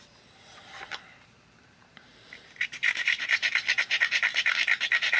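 Hammerstone being rubbed hard across the edge of a flintknapping piece in fast scraping strokes, several a second, starting about two and a half seconds in. This stone grinding abrades the edge into a strong, continuous platform for striking flakes off. Before it, light handling of the stone on cloth.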